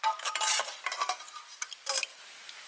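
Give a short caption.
Stainless steel cup and utensil clinking and scraping against an aluminium camping pot as leftover rice is stirred into soup.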